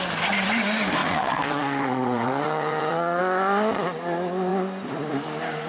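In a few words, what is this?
rally car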